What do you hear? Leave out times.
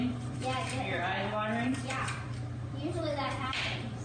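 Indistinct talking that the recogniser did not catch, with a few sharp knocks of a knife on a cutting board as an onion is cut, over a steady low hum.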